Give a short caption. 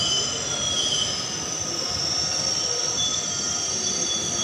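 Indian Railways passenger coaches rolling along the platform, their wheels squealing on the rails in high, thin tones that come and go over the rumble of the train.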